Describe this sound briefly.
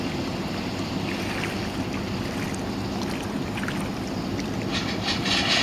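Steady low outdoor rumble.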